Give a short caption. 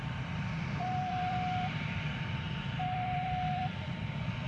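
Boeing 737 jet engines running steadily at taxi power, a continuous rumble with a hiss.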